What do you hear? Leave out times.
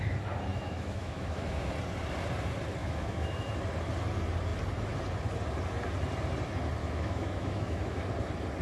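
Hyundai Universe coach's diesel engine running under load as the bus pulls slowly up a ramp: a steady low rumble.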